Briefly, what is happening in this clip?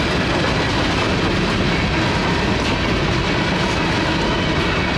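Freight cars of a passing mixed freight train rolling steadily past at speed, steel wheels running on the rails in a constant, unbroken noise.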